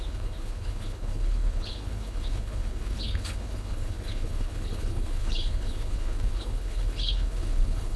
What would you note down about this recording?
morgens im garten, emsige natur, leichte winde, fieldrecordings international: social ambiences, topographic fieldrecordings